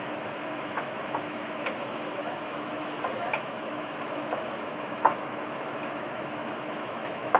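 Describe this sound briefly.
Vegetables and squid sizzling as they stir-fry in a wok.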